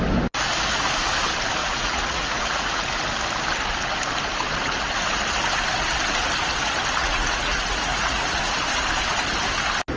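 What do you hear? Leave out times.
A mountain river rushing with a steady hiss.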